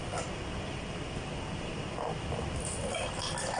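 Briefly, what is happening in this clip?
Water poured from a plastic cup into a small plastic bottle.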